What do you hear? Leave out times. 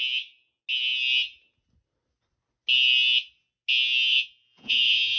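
Simplex 4903-series TrueAlert horn-strobes sounding together in a temporal-three pattern.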